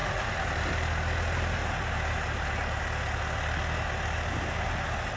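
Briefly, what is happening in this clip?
Diesel farm tractor engines working as the tractors drive over a maize silage pile to pack it down.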